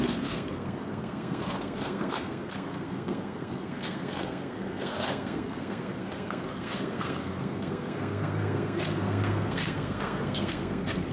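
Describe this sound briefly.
Knife blade knocking and cutting into a durian's spiky husk on a wooden chopping block as it is pried open.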